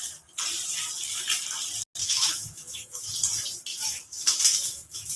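A hand squishing and kneading a wet batter of palm fruit pulp, grated coconut, semolina and flour in a steel bowl: irregular wet squelches with short breaks.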